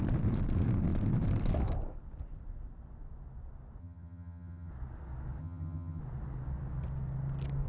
Georgia Avenue North West Suite, Washington, DC, Washington, DC, USA - USA Luggage Bag Drag 4
Recorded as part of the 'Put The Needle On The Record' project by Laurence Colbert in 2019.